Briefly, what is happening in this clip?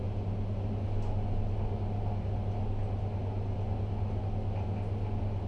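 Steady low machinery hum in a ship-to-shore container gantry crane's operator cab.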